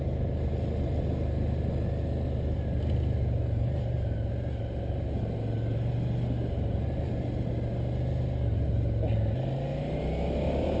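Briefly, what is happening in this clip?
Motorcycle engine running steadily as the bike is ridden at low speed.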